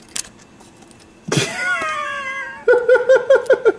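Domestic tabby cat at close range: a few light clicks at first, then a sudden long meow that falls slightly in pitch, followed by a quick run of short chirps.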